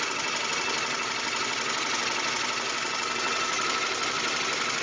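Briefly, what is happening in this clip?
Rotary steam engine running steadily, driving a blower. The machine's noise is dense and even throughout.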